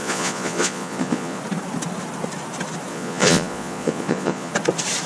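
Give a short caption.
Scattered light clicks and taps of hands working at a car's underbody panel from below.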